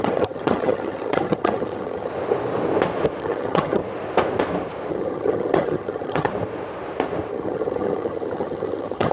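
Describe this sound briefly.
Aerial fireworks display.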